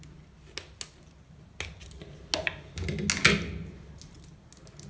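Scissors snipping thick nylon monofilament fishing line, with tools handled on a tabletop: a scattering of short sharp clicks and small knocks, the loudest about three and a half seconds in.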